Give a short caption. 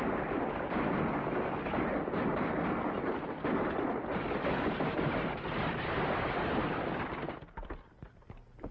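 Gunfire in a movie shootout.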